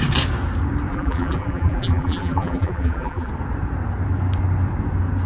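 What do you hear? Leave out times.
Small crisp clicks and ticks of handling wooden-stick candies on a paper sheet.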